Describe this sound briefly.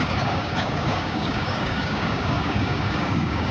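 Freight train of open box wagons rolling past close by at steady speed: a continuous loud rumble and rattle of wheels and wagon bodies on the rails, with faint scattered clicks.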